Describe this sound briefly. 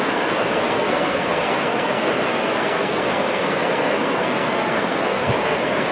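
Rushing whitewater of a mountain river tumbling over rocks, a steady noise of water.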